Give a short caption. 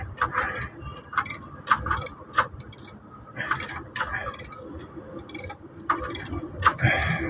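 Irregular metallic clicks and taps from a hand tool turning the adjuster bolt while an air-conditioning belt is fitted.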